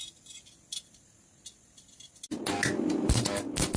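Stick-welding arc being struck on a steel square tube: a few faint clicks at first, then, from about two and a half seconds in, a run of sharp crackling pops as the electrode is scratched against the steel and the arc sputters.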